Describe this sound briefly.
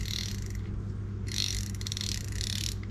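Shimano Sedona 2500 spinning reel's stock drag clicker, its spool pulled round by hand against the drag.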